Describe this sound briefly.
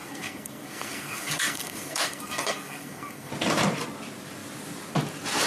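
A few irregular soft knocks and clicks.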